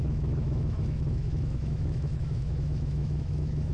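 Car engine running steadily at low revs close by, a low, even exhaust note with no revving.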